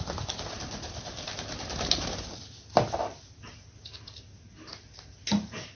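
Alexandrine parakeet's wings flapping in a fluttering flurry for about two and a half seconds, followed by two sharp knocks, about three seconds in and again near the end.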